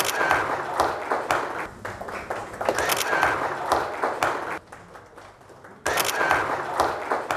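Audience applauding, a dense patter of many hands clapping. It starts abruptly, drops away about five seconds in, and starts again abruptly about a second later.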